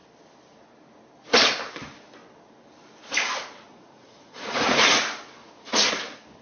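Fabric pop-up cat tunnel rustling in four sharp bursts, the third one longer, as a cat thrashes and kicks inside it.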